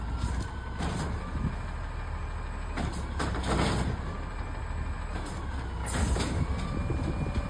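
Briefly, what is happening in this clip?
Automated side-loader garbage truck running its diesel engine while its hydraulic arm lifts a wheeled trash cart, tips it into the hopper and lowers it, with a faint steady whine and repeated sharp knocks and clatters of the cart and arm. The uploader says this truck's arm still stutters going up.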